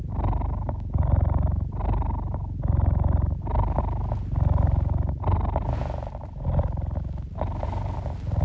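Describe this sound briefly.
Domestic tabby cat purring loudly and close up, a continuous low rumble that pulses in a steady rhythm as it breathes in and out.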